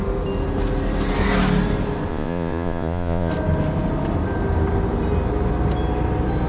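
Steady road and engine noise of a car driving on a hill road, heard from inside the cabin. An oncoming vehicle swishes past about one and a half seconds in.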